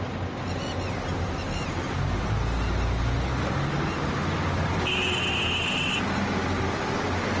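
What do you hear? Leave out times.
Heavy diesel engines of excavators and ten-wheel dump trucks running steadily.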